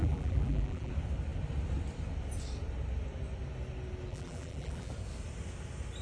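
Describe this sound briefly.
Daewoo FX116 bus engine heard from inside the cabin as it drives, with a steady low rumble.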